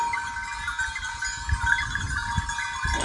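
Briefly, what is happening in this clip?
A large herd of goats with many bells ringing and clinking together, a few goats bleating now and then.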